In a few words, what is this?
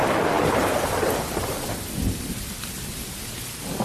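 thunder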